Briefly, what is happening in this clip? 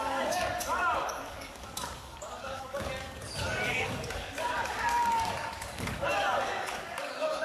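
Futsal players and benches shouting and calling in a large echoing sports hall, over the knocks of the ball being kicked and bounced on the wooden court.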